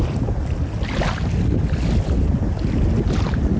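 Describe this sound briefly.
Wind buffeting the microphone.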